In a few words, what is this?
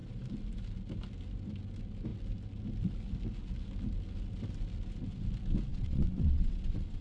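rain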